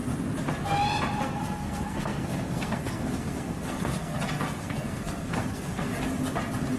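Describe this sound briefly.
A train running past, its wheels clicking steadily over the rail joints.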